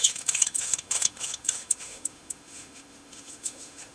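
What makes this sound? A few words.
canteen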